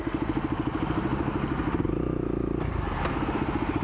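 Single-cylinder KTM Duke motorcycle engine idling close by with a steady rapid pulse. Its note changes briefly about one and a half seconds in.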